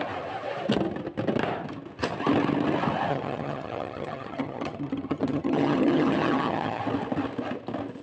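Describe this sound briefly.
Fingers rubbing and squeezing a latex balloon.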